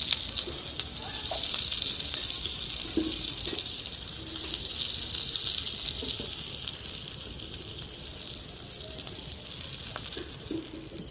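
Chicken and vegetable skewers sizzling in a little oil on a hot iron griddle (chatu), a steady hiss with a few light clicks as the skewers are lifted off. The sizzling dies away near the end.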